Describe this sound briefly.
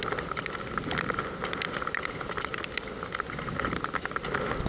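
Two trotters' hooves on a wet, puddled paved road, with sharp irregular clicks and splashes over a steady hiss.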